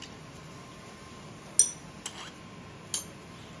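A few light metallic clinks of steel instruments as a large ring tool with lever arms is taken off an osseointegration implant's dual-cone adapter. The sharpest clink, with a brief ring, comes a little before halfway, and two softer clicks follow.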